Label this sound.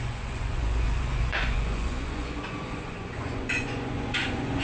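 cutlery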